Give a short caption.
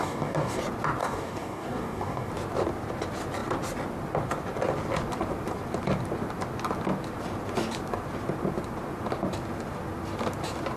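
Fingers picking and prying at a thin cardboard retail box to open its flap: irregular small clicks, taps and scratches of paperboard.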